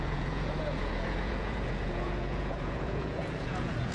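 A vehicle engine idling steadily, under the indistinct talk of a crowd.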